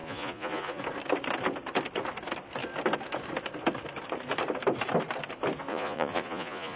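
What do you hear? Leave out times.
Heavy wind-driven rain drumming on a car's windshield and roof, heard from inside the cabin as a dense, unbroken patter of hits.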